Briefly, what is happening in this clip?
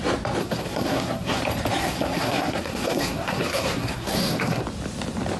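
Handling noise from a massage gun's carrying case as a hand rummages in its fabric pouch: irregular rustling and light knocks of the plastic attachment heads.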